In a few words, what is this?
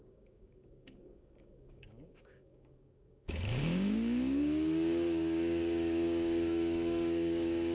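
model engine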